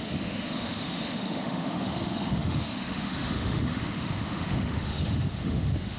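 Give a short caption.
Airbus H145 helicopter's twin turbine engines and rotors running on the ground: a steady high turbine whine over an uneven low rumble.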